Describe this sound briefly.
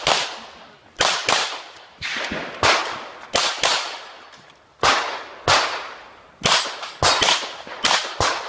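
Semi-automatic pistol fire during a practical-shooting stage run: dozens of quick shots in strings of two to four.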